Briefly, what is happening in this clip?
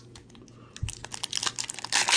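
Foil wrapper of a Prism basketball trading-card pack crinkling and tearing as it is opened by hand.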